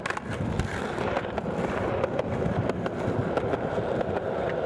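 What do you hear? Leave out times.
Skateboard wheels rolling over rough pavement, a steady grinding rumble dotted with many small clicks and knocks from the board.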